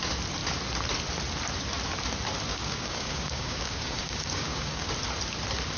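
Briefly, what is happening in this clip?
Rain falling on wet stone paving slabs and into shallow puddles: a steady patter of drops with a few louder single splashes scattered through.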